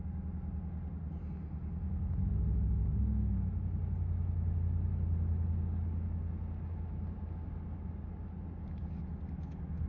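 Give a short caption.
Car engine and road noise heard from inside the moving car's cabin, a steady low drone.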